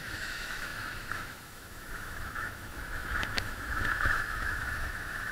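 Skis sliding and scraping over packed snow in a steady hiss, with a low wind rumble on the microphone. A single sharp click comes about three seconds in.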